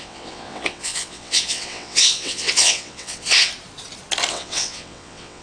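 Paper inner seal of a plastic supplement bottle being scratched and torn open with a small tool: a string of short, scratchy tearing and scraping sounds about half a second apart.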